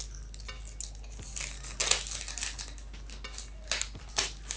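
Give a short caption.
Grey plastic courier mailer bag crinkling and crackling as a blue utility knife slits it open, in short irregular bursts of rustle.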